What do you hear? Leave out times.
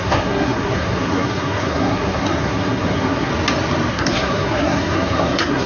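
Beef sautéing in a large stainless-steel pot over a steady hiss.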